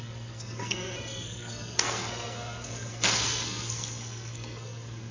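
Badminton rackets striking a shuttlecock twice, about a second and a half apart, the second hit the louder, with short high squeaks of shoes on the wooden court, over a steady low hum.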